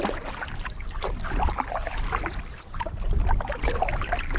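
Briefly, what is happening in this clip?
Canoe being paddled: water splashing and trickling off the paddle blades and lapping at the hull in irregular spatters, over a steady low rumble.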